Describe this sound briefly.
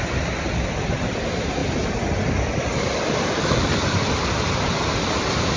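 Ocean surf washing in a continuous rush, with wind buffeting the microphone.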